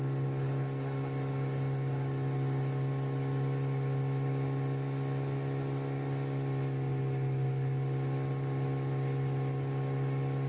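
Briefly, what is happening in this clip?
A motorboat's engine running steadily at cruising speed, heard from on board: an even drone that holds one pitch throughout.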